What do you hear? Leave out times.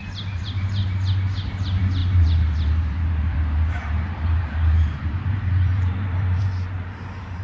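Wind buffeting the microphone.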